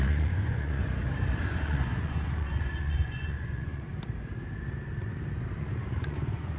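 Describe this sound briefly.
Motorbike and road traffic noise: a steady low rumble of engines and tyres.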